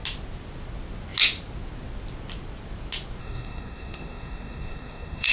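Spartan Blades Talos folding knife being flicked open and shut in the hand, the blade snapping open and closed with sharp metallic clicks: four clear clicks with two fainter ticks between them, the last one the loudest.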